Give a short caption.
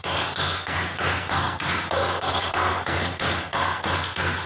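A palm patting maize-flour roti dough flat through a plastic sheet on a steel plate.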